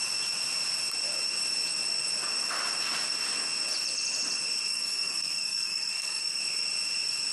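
Steady, high-pitched insect chorus of the crickets-and-cicadas kind, with a brief scuffing burst about three seconds in.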